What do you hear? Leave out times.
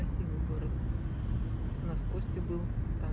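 Steady road and engine noise of a car travelling at highway speed, heard from inside the cabin: a constant low rumble with no sudden events.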